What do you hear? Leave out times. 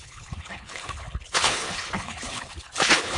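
Shallow muddy water splashing and sloshing as hands and a plastic bucket churn through a puddle.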